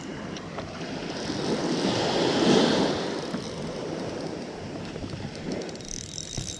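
Small waves breaking and washing up a sandy beach, swelling loudest about two and a half seconds in, with wind on the microphone.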